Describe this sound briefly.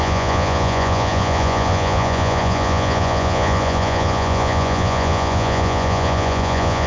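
Diesel locomotive engine running steadily at low power as it pulls a passenger train slowly along, with an even low throb.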